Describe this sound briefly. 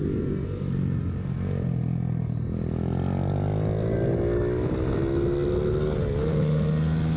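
Pit bike engine heard from on board, its revs rising and falling over and over as the rider accelerates and backs off around the track.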